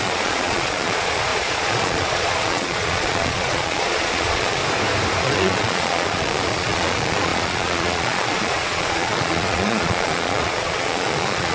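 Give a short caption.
A steady, even rushing hiss with no distinct knocks or clicks.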